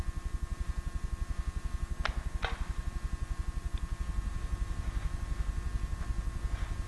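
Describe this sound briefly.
Steady low hum with a rapid, even pulse and a faint high whine, with a few short sharp clicks.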